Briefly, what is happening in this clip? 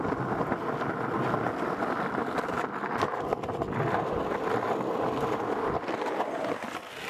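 Skateboard wheels rolling on concrete and stone paving, broken by sharp clacks of the board's pops, ledge grinds and landings.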